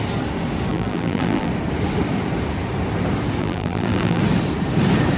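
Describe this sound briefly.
New York City subway car running at speed in a tunnel, heard from inside the car: a steady rumble of wheels on rails.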